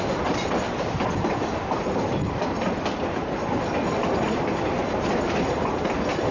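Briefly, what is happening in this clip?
Narrow-gauge passenger train running steadily, heard from aboard a coach: a continuous rumble with the wheels clattering over the track.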